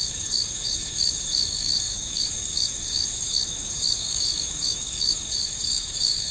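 Crickets chirping at night in a steady rhythm, about three chirps a second, over a steady high hiss.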